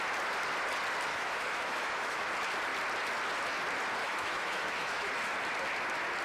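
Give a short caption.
A large crowd applauding steadily, a dense unbroken clapping.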